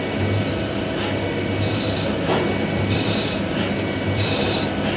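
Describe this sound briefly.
CNC lathe cutting a thread on a small headed metal pin.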